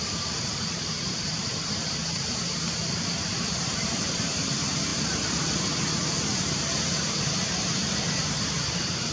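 Steady outdoor background noise: an even low rumble with a constant high hiss above it, and no distinct events.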